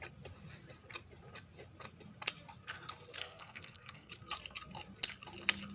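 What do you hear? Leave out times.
Close-miked chewing of a soft, syrupy kala gulab jamun, with many small irregular mouth clicks and lip smacks.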